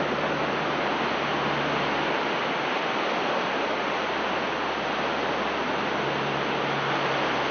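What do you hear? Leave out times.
Calm ocean surf.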